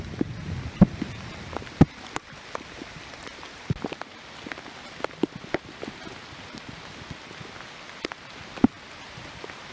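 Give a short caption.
Steady rain falling on rainforest foliage.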